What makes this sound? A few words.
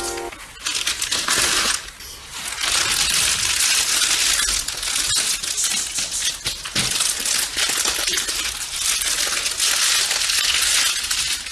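plastic bag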